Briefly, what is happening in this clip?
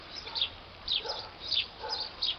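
Small songbirds chirping.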